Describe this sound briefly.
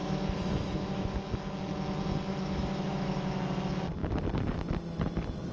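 Multirotor drone's electric motors and propellers running with a steady hum, heard from the onboard camera, the pitch shifting as the throttle changes.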